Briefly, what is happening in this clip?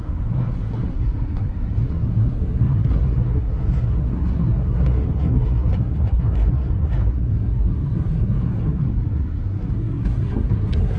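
Ford FG Falcon's engine heard from inside the cabin, its revs rising and falling again and again under throttle as the car is slid through corners, over a steady low drone.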